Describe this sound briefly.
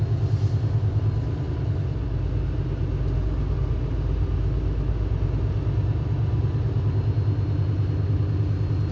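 Kenworth W900 semi truck's diesel engine heard from inside the cab, pulling the loaded truck slowly forward at low revs with a steady low rumble.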